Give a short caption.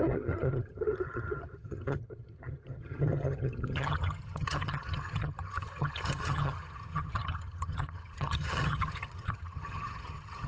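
Water splashing and gurgling, with many irregular splashes and knocks.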